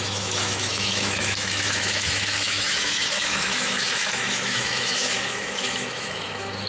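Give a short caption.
Mutton pieces sizzling in hot fat in a nonstick wok while a silicone spatula stirs the masala paste through them, a steady frying hiss with stirring noise.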